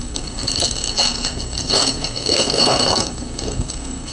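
Foil wrapper of a Bowman baseball card pack being torn open and crinkled, in a handful of short crackly bursts over about two and a half seconds.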